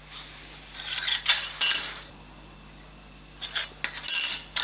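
Thin steel pieces of a freshly TIG-welded lap joint clinking and scraping against a steel workbench as gloved hands pick them up and turn them over. The clinks come in two short clusters, one about two seconds in and one near the end, and the second is the loudest.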